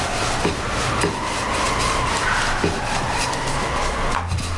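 Rolling pin rolling mandazi dough flat on a floured surface: a steady rubbing with about four sharp knocks.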